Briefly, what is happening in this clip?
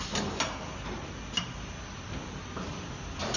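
Paper muffin cup forming machine running.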